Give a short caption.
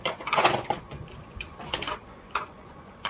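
Small irregular clicks and rustling of wires and plastic connectors being handled and pushed into a CRT television's circuit board.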